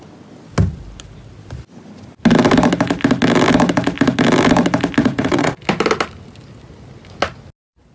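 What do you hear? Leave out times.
Slime being squished and pressed by hand, crackling and popping from trapped air.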